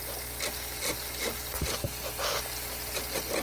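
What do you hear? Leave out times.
Small battery-powered motor of a KollerCraft TOM Mr. Cleaner gravel siphon humming steadily underwater as it vacuums debris from aquarium gravel.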